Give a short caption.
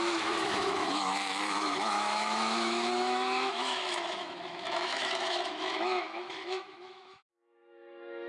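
Rally cars passing at speed on a stage, their engines revving up and falling back through gear changes and lifts.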